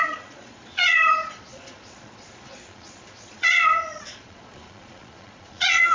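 Domestic cat meowing loudly four times, each call about half a second long and sliding down in pitch at the end.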